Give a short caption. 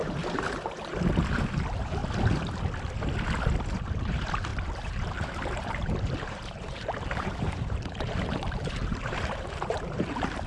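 Kayak paddle strokes in calm water.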